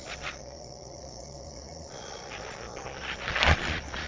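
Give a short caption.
Footsteps and handling rustle while walking over dirt and mulch, with a steady high insect drone behind, like crickets.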